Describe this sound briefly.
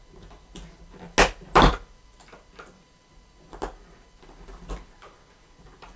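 Cardboard advent-calendar box being opened by hand.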